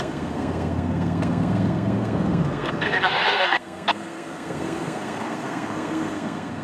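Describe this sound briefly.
Audi RS6 Avant's twin-turbo V8 revving, rising and falling.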